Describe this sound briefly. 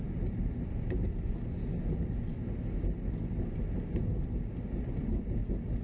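Steady low rumble of a car's tyres and engine heard from inside the cabin while driving along a paved road.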